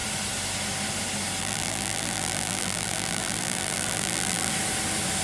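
Johnston street sweeper truck at work, its engine running steadily under a loud, even hiss that starts and stops abruptly.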